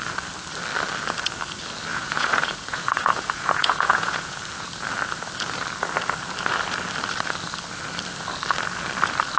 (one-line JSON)
{"title": "Cattle Point Tidal Pool Lekwungen Territory, Victoria, BC, Canada - ReciprocalListening-BarnaclePool", "date": "2020-07-16 09:15:00", "description": "Lekwungen lands and waters, the Salish Sea.\nListening for hidden sounds\nIntimate sounds\nOld sounds\nInside my body\nInside layers of rock\nAncestors\nUnder the water\nWater licking rock as the tide ebbs, low tide, no wind\nBarnacle casings.\nUnder the surface, though, life.\nRhythm of scurrying, eating, crunching.\nThe way language forms from these sounds\nGuttural gurgling wet unfolding.\nResonating from deeper in the chest.\nFrom below the feet\nFrom being encased in these rocks.\nChanging how I think of my speech.\nListening from the perspective of a barnacle.\nResponse to \"Reciprocal Listening\" score for NAISA WorldListeningDay2020\nRecorded with hydrophone pair.", "latitude": "48.44", "longitude": "-123.29", "altitude": "4", "timezone": "America/Vancouver"}